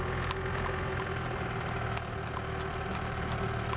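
A golf cart's motor running steadily alongside a gaited horse whose hooves clip-clop on the road surface in irregular sharp knocks.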